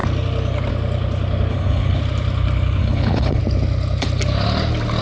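A steady low motor-like hum, with a few short smacking clicks of fish sucking floating bread off the pond surface, two close together about three and a half seconds in.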